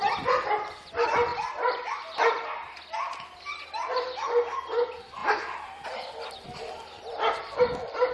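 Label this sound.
dog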